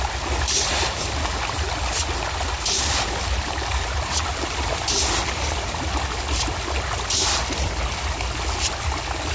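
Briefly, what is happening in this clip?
A crowd of fish splashing and churning at the water's surface as they feed.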